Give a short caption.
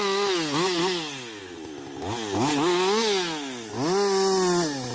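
Husqvarna 560XP two-stroke chainsaw revved in repeated short bursts.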